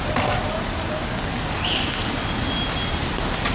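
Rainy city street ambience: a steady wash of noise, with two sharp clicks, one just after the start and one about three seconds in, and a brief high squeak near the middle.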